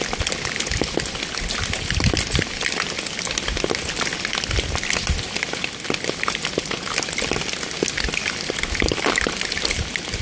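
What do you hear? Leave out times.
Rain falling: a steady hiss full of sharp, close individual drop impacts, with the odd soft low thud.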